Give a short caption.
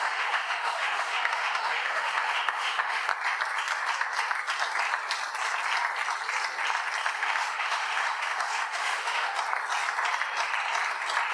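Audience applauding steadily: many hands clapping together in an even, unbroken patter.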